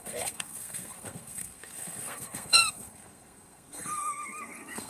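A dog's rubber squeaky toy ball squeaks sharply once, then gives a longer wavering squeal as it is squeezed, over the soft rustle of the dog moving through snow.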